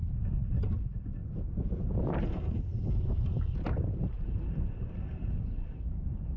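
Wind buffeting the microphone of an action camera mounted on a fishing rod, a steady low rumble, with a swell of whooshing about two seconds in as the rod is swung through a cast. A couple of sharp clicks, one just before and one just after the swing.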